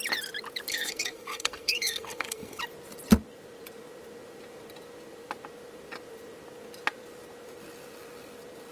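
A run of short, high squeaks and scrapes from hands working on a repaired cymbal's trimmed edge with painter's tape and sandpaper. A single sharp knock comes about three and a half seconds in, then a few faint clicks over a steady low hum.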